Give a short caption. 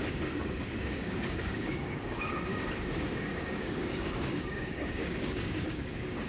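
A train of oil tank cars rolling past close by: a steady, loud rumble of steel wheels on the rails that runs on without a break.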